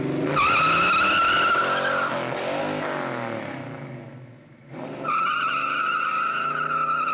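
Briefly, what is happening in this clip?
1972 Chevelle SS's LS5 454 big-block V8 revving hard while the rear tyres spin and squeal in a burnout.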